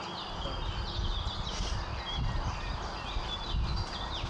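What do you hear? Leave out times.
Large stones thudding as they are dropped and set into a ditch, a few irregular heavy thumps, with birds chirping and singing throughout.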